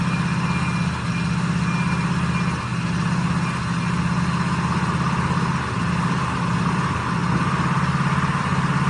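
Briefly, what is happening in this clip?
Ford pickup doing a burnout: its engine is held at high revs while a rear tire spins and squeals.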